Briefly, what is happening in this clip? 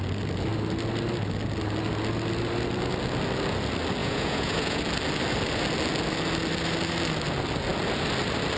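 Onboard sound of a Lotus 61 Formula Ford racing car's engine at speed, its pitch climbing and dropping back as it accelerates and shifts, under a heavy, steady hiss of wind and spray from the wet track.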